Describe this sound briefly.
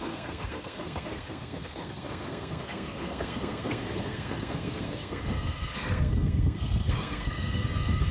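Two small steam locomotives, D 140 and F 13, coupled together and moving slowly over the track and points. A low rumble and clanking of wheels on rail starts things off.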